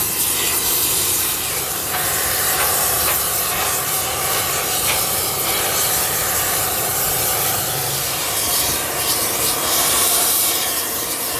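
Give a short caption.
Oxy-acetylene flame spray welding torch burning with a steady hiss as it heats cracked cast iron for a spray-weld repair.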